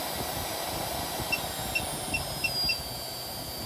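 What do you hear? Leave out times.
12–24 V, 200 W DC spindle motor running faster as its supply voltage is stepped up from 4 V to 11 V.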